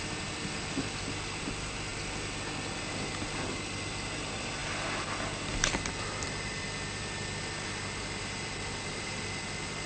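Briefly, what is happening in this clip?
Steady low electrical hum with constant tape hiss, broken only by a couple of faint clicks.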